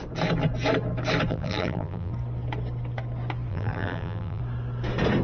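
Hand tools working on the underside of a GE washing machine: short rasping strokes about twice a second, stopping about one and a half seconds in, then louder knocks near the end.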